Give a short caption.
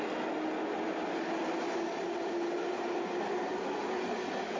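JR West 221 series electric train running along the platform, with wheels clattering on the rails.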